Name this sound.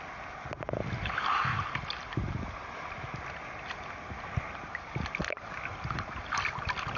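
water splashing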